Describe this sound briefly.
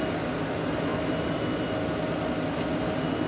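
Diesel engines of a JCB 3DX backhoe loader and a farm tractor running together as a steady drone. A thin whine above it wavers slightly in pitch.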